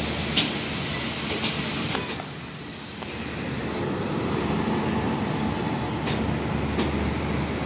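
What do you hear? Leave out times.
Hitachi diesel-electric locomotive and its train in a station: a steady low engine drone under the rumble of the coaches, with scattered clicks and knocks from the wheels and couplings.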